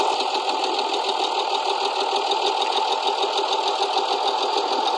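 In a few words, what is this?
tractor engine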